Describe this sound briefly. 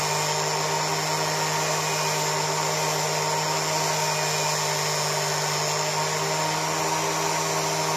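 Rotary tool on a flexible shaft running steadily at constant speed, with a steady motor hum. A small brass wire brush in it scrubs the aluminium engine casing of a Suzuki FZ50 to clean and brighten the metal.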